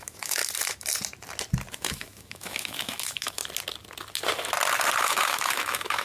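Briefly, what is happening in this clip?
A thin plastic candy packet crinkling as it is handled and emptied, with small hard candy balls tumbling into a plastic tray compartment.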